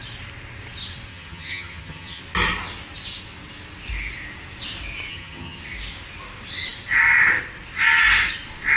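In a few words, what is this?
crow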